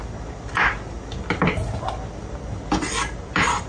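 Okra being cut on a cutting board: about five sharp, irregular knocks of the blade against the board, the loudest about a second in and near the end.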